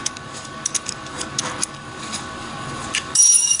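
Metal tools clicking and clinking on a Delphi DP200 diesel injection pump as its drive-shaft locking tool is fitted and bolted up. There is one short ringing metallic clink near the end, over a faint steady hum.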